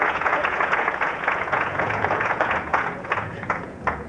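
Guests applauding, dense clapping at first that thins to a few scattered claps and dies out about four seconds in.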